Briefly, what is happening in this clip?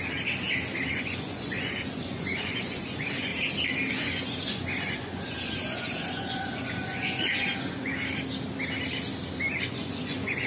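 Duckling peeping.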